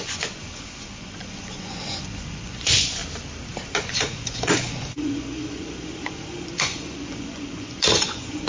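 Scattered sharp clicks and taps of a screwdriver, screws and the aluminium base plate of a Holley 750 four-barrel carburetor as the base plate screws are taken out and the plate is lifted off. About ten separate clicks, a few of them louder.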